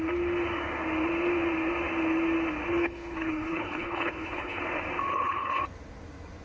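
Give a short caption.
Icom IC-7600 transceiver's receive audio on the 30 m band.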